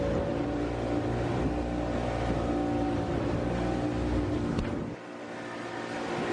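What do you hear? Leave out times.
Outboard motor running steadily at speed, with wind and rushing water from the hull and wake.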